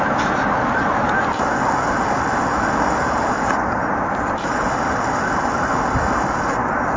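Steady distant road traffic, an even rumble that does not rise or fall.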